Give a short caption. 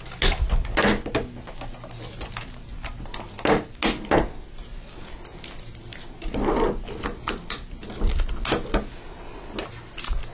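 Handling noise from a small dog wheelchair: the plastic harness clips clicking and the metal frame knocking and rattling against a tabletop. There are a handful of sharp clicks spread through, with softer rattles between them.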